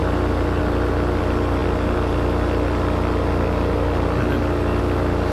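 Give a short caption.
Paramotor engine and propeller running steadily at cruise power in flight.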